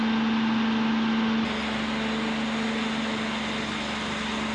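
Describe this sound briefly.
Electric motor of a workshop belt grinder running with a steady hum.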